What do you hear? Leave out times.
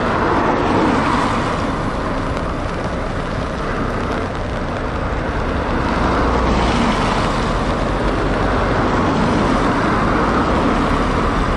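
Convoy of heavy lorries and cars passing slowly on a wet road: a steady wash of diesel engines and tyre hiss.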